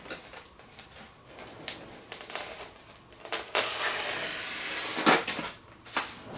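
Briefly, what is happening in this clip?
Statue packaging being unpacked by hand: irregular clicks, scrapes and crackles of cheap low-density styrofoam inserts and wrapping being pulled apart and handled, with several longer rustling stretches.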